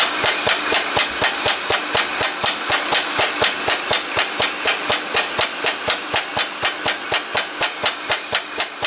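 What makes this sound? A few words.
test machine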